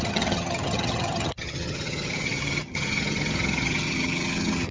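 Tractor diesel engine running hard, heard in short clips joined by abrupt cuts; from about one and a half seconds in, its pitch climbs steadily as it revs up, and it cuts off suddenly near the end.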